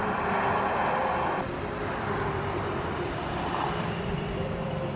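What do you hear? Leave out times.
Steady traffic noise of cars and trucks moving and running.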